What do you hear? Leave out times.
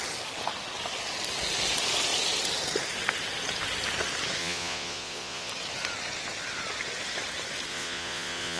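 Quail deep-frying in hot oil in a large iron kadai.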